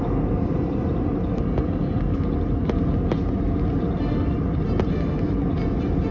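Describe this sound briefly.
Airliner cabin noise: a loud steady rumble of engines and rushing air.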